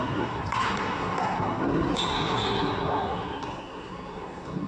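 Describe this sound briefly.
Badminton rally: rackets striking the shuttlecock in quick exchanges, with trainers squeaking on the wooden court floor and footsteps, all ringing in a large sports hall.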